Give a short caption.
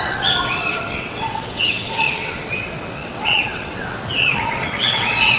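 Many birds chirping and singing over one another, a morning bird chorus of short calls and trills, over a faint steady background hiss.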